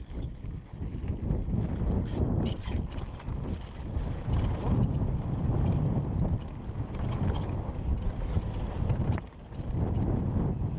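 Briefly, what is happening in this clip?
Wind buffeting the microphone of a bike-mounted action camera during a fast downhill mountain bike descent, mixed with tyre noise and the rattle of the bike over a rough dirt trail.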